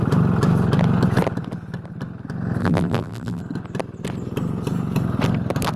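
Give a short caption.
A motor vehicle engine running.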